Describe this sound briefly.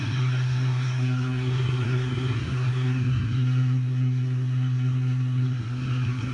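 Motor and propeller of an Apprentice S model airplane in steady cruising flight, heard from a camera on board.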